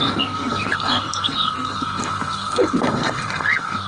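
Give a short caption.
Ducks and chickens calling and clucking in their pasture pens, with scattered knocks and clatter.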